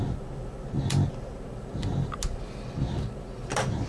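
Small craft scissors snipping twine ends: three or four sharp clicks about a second apart, the loudest near the end, with soft handling sounds of paper on the table.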